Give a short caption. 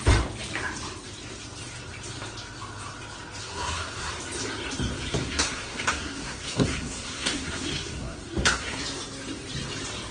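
Metal ladle stirring a wide metal pan of milky semolina halwa mixture as it cooks: liquid sloshing.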